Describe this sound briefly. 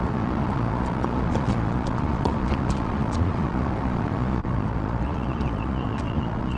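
Tennis rally on a hard court.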